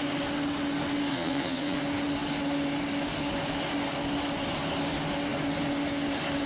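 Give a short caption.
Mitsubishi MU-2's twin turboprop engines running with propellers turning as it taxis slowly: a loud, steady engine tone over an even rush of propeller and turbine noise.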